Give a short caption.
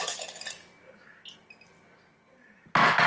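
Ice clattering into a container in three short bursts.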